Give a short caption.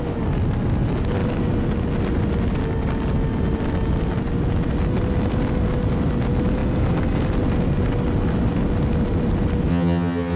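Onboard sound of a Strix Stratosurfer RC plane in flight: its electric pusher motor and propeller whine at a steady pitch that sags and recovers several times, over heavy wind rush on the camera's microphone.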